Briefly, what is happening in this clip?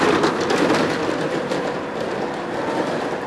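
A car driving past on a brick-paved street, its tyres rattling over the pavers.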